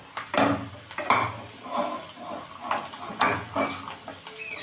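Spatula stirring and scraping diced potatoes around a non-stick kadai, in a run of irregular short strokes.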